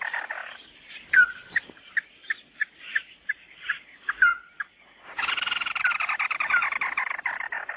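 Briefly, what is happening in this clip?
Red-legged crake calling.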